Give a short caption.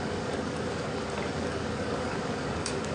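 Metal ladle stirring thick moong dal and spinach in a steel pot, with a few sharp clinks of the ladle against the pot over a steady hiss.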